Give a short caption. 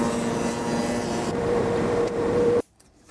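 H1763 spindle moulder running with a steady whine as a board is fed past its cabinet-door frame cutter, shaping the profile.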